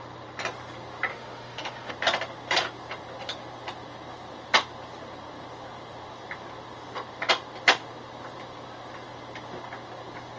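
Irregular clicks and light knocks of hands working the plastic parts of an Epson L1300 printer, with the sharpest clicks about halfway and two-thirds through, over a steady low hum.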